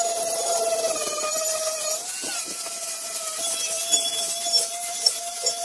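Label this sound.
angle grinder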